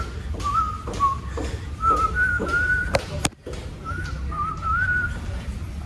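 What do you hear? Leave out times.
A person whistling a wavering tune in short phrases, with regular quick footsteps underneath.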